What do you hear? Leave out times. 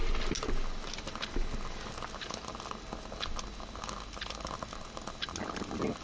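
Pot of water on a Swiss Army stove heated by a burning solid-fuel block, just coming to the boil: faint, irregular ticking and crackle.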